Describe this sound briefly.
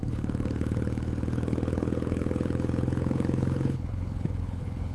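Kawasaki W1 Special vertical-twin motorcycle engine and exhaust under way. It pulls hard several times with a slowly rising pitch, and between pulls it drops back to a quieter, steadier run on a closed throttle.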